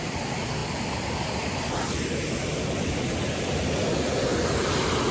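Waterfall and rapids rushing: a loud, steady water noise that grows slightly louder.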